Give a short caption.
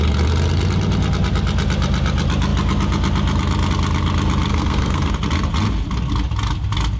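Mega truck's nearly 500-cubic-inch small-block Chevy V8 running steadily.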